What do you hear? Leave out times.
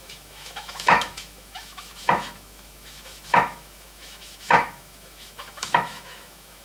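A kitchen knife slicing raw button mushrooms thin on a bamboo cutting board.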